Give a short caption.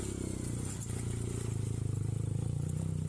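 Sport quad bike (ATV) engine running under load as it climbs a steep dirt slope.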